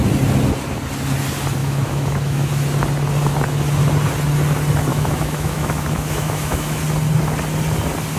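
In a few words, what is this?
motorboat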